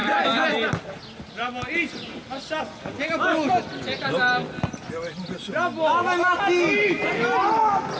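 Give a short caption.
Players calling and shouting to each other across an outdoor football pitch, with several sharp thuds of a football being kicked.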